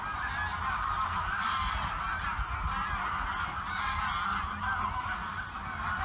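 A large flock of birds calling continuously, many honking calls overlapping one another, over the low rumble of the boat under way on the water.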